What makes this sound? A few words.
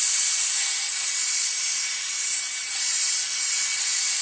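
hair dryer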